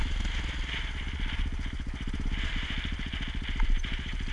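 KTM 525 EXC's single-cylinder four-stroke engine running off the throttle at low revs as the bike rolls slowly, settling into an even, rapid pulse near idle.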